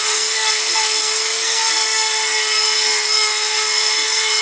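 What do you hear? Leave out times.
Dremel rotary tool running at high speed, its bit grinding carved wood to round over the edges: a steady high whine that wavers a little in pitch, with a rasping as the bit cuts.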